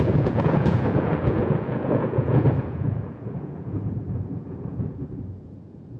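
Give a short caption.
A thunderclap.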